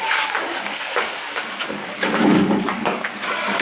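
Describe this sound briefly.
Scattered metallic clinks and knocks from hand work on a steel manure scraper's chain and frame.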